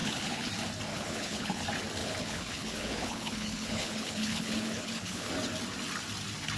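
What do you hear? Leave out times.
Water rushing and splashing steadily in a muddy bore hole around a PVC well pipe, as water is fed in through a hose during hand boring of a tube well.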